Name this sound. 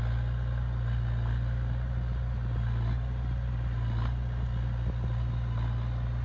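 bulldozer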